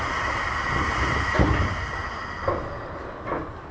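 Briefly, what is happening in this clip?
Eidan 6000 series electric train at a station stop.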